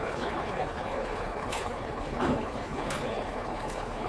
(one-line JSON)
{"title": "Train station, Nova Gorica, Slovenia - The sounds on the train station", "date": "2017-06-10 17:25:00", "description": "Waiting for the train to leave the station. But the train never leaves.", "latitude": "45.96", "longitude": "13.64", "altitude": "89", "timezone": "Europe/Ljubljana"}